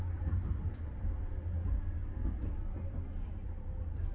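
A tram running, a steady low rumble of wheels on rails with a few faint sharp clicks.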